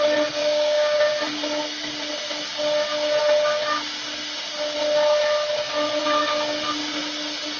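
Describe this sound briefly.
CNC router spindle whining as its bit mills a shallow pocket into a wooden panel, over a steady hiss of cutting. The whine keeps fading in and out as the load on the cut changes.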